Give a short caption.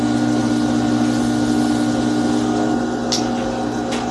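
Electric potter's wheel motor humming steadily as the wheel spins.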